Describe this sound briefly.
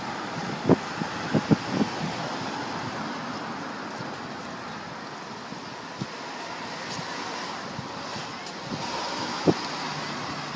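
Steady city street traffic noise, cars running and tyres on the road, heard while moving along a bike lane.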